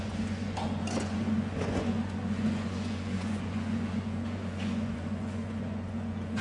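Knife work on a large fish over a steady low machine hum. There are a few short, sharp scraping strokes of the steel knife, first against a honing steel and later slicing along the mahi mahi on a plastic board, with clusters about half a second in and near the end.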